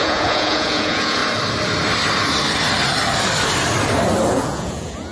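Boeing 757-200 twin-engine jet airliner passing low directly overhead on landing approach. Its jet engine noise builds to a peak about four seconds in, then drops away quickly with a falling pitch as it passes.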